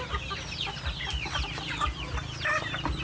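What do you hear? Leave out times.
A flock of chickens, hens and roosters, clucking and calling continuously.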